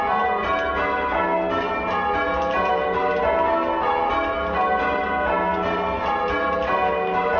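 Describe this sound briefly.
Ring of six church bells with a 16 cwt tenor in E, rung full circle from ropes in steady, continuous rows. Heard from the ringing chamber below the bells; the tenor is heinously oddstruck.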